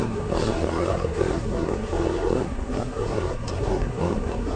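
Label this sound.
motorcycle engine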